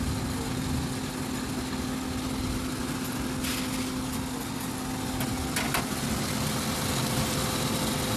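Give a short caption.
Small drum coffee roaster running with the flame off, its drum turning the freshly roasted beans to cool and even them out.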